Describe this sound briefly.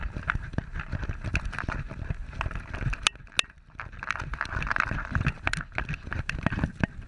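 A dog running flat out over sand, heard from a camera strapped to its back: rapid, irregular paw strikes and the camera jolting with each stride, over a steady rumble of wind and movement on the microphone.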